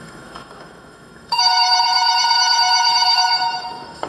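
Telephone ringing: one loud trilling ring of about two seconds that starts about one and a half seconds in.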